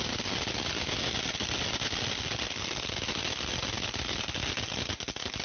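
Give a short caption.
Ground fountain firework (anar) spraying sparks, giving a loud, steady hiss with dense crackling throughout.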